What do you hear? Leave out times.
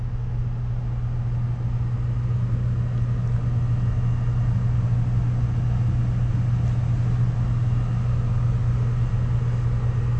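Steady low mechanical drone of a running machine, unchanging throughout, with a few faint clicks late on.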